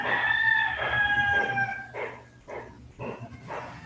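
A bird's long call, held for about two seconds with a stack of tones that fall slightly in pitch, followed by a few short sounds.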